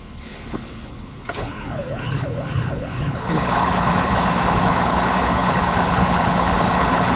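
Case IH Magnum 340 tractor's diesel engine cranking in sub-zero cold, just after its intake grid heater has cycled. It catches about three seconds in and settles into a steady run.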